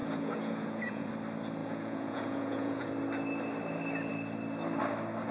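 Steady low machine hum running throughout, with a few faint short high chirps over it.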